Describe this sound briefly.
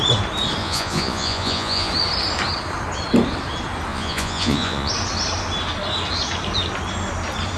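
Small birds chirping over and over against a faint, steady low outdoor rumble, with a few soft clicks now and then.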